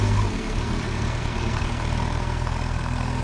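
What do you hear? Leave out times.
Diesel engine of a JCB backhoe loader running steadily with a low drone while it pushes and levels soil with its front loader bucket.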